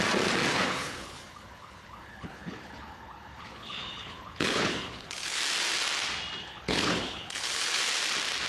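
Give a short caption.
Daytime coloured-smoke fireworks going off in quick succession.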